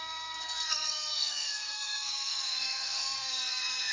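A 3-inch cutoff wheel cutting through metal on a car's front steering knuckle. It gives a high whine, and a grinding hiss joins in about a second in as the wheel bites. The pitch sags slowly under the load of the cut.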